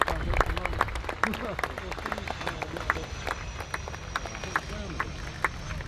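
Spectators clapping close to the microphone, sharp irregular hand claps, with people talking in the crowd.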